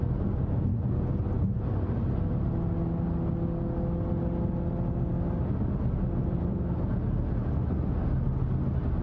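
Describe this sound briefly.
Car engine and tyre and road noise heard inside a BMW M2's cabin while cruising at highway speed.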